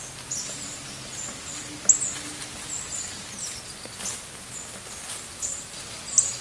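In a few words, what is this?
bird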